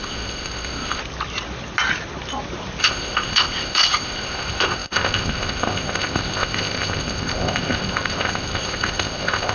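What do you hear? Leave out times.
A metal ladle scooping soup from a metal pot into a ceramic bowl.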